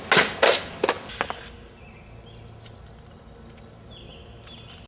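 Two-handed Chinese saber striking an upright bamboo pole: two loud, sharp knocks about a third of a second apart, then two fainter ones, all within about a second and a half. Afterwards only faint background remains.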